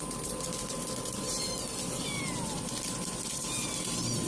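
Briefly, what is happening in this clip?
Kitten mewing.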